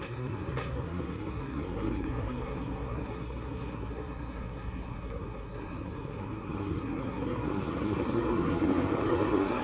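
An intercity bus's diesel engine rumbling steadily as the bus pulls away. It swells a little near the end, then cuts off suddenly.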